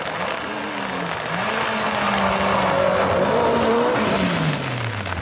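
Rally car's engine at high revs coming up a wet gravel stage, with brief throttle lifts about a second in. It passes close and loudest around three to four seconds in, then its note drops away as it goes by.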